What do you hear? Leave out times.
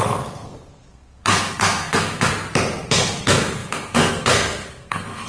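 Club hammer striking a steel chisel driven into prefinished parquet, chiselling out the top wood layer of the boards.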